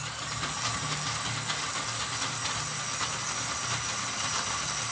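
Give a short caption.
The electric motors and gear drivetrain of a LEGO Technic 6x6 truck model running under load as its wheels churn through a pile of dried beans, with a dense clatter of small clicks.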